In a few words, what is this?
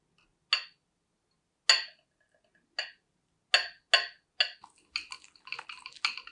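bowl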